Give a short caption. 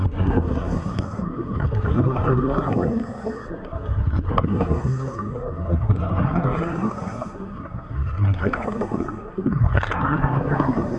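Diver breathing underwater through a full-face mask.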